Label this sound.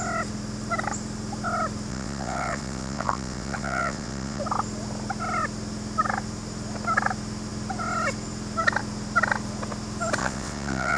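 turkey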